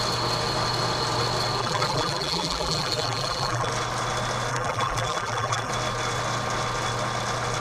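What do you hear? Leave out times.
Metal lathe running steadily with its chuck spinning while a boring bar plunge-cuts the bore of a heat-treated 4140 steel workpiece.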